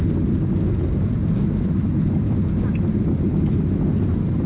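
Jet airliner cabin noise over the wing: a steady low rush of engines and airflow.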